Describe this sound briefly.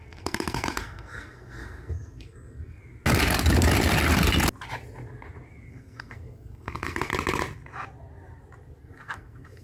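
Plastic toy dishes and play food clattering as they are handled and set down on a table, in repeated bursts of rattling clicks.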